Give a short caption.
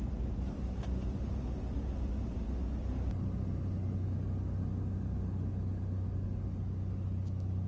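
Cabin noise of a small high-wing propeller plane moving on the runway: a loud, steady engine and propeller drone.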